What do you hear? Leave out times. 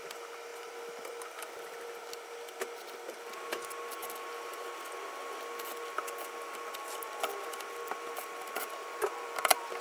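Metal door lockset hardware (deadbolt and lever handle) being fitted onto a door.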